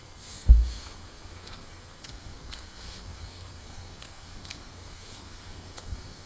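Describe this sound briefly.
Mukbang eating sounds.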